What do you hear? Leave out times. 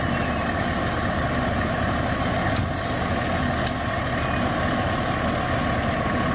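Fire engine's diesel engine running steadily, a continuous even hum.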